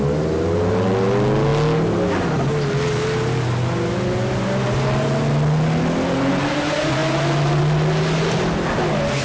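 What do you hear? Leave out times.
Sports car engines: first one engine held at steady, slowly climbing revs.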